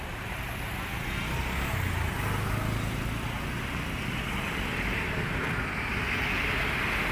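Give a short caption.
Big tourist coaches driving past.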